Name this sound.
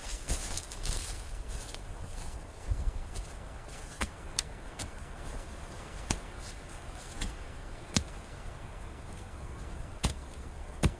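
digging stick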